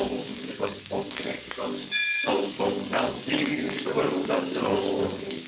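Glee club singing on an old Decca 78 rpm record, the voices shifting in short phrases, with the record's surface clicks running through and a brief whistle-like tone about halfway.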